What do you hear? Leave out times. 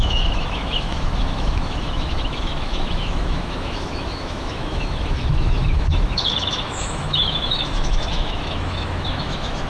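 Small birds giving short, high chirping calls in scattered bursts over a steady low rumble of outdoor background noise.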